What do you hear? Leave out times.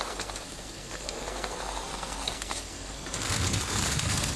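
Shop ambience.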